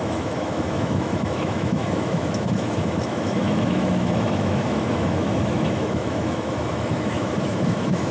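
A car's running noise heard from inside the cabin as it drives slowly: a steady engine and road rumble, with a few brief knocks.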